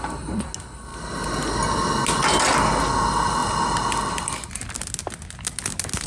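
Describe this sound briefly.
Wood campfire crackling and popping, with many sharp snaps at uneven intervals.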